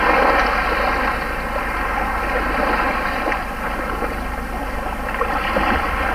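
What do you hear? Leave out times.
Steady drone of a distant motorboat engine, the water-ski tow boat, carrying across open water over a hiss of wind and water.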